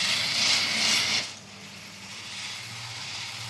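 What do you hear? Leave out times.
Small geared DC drive motors of a block-built robot running as it is driven forward and backward by remote control.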